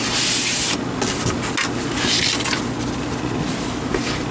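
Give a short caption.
Cardboard packaging handled by gloved hands: scattered taps and knocks, with short stretches of rustling and scraping as the box is opened and its contents slid out.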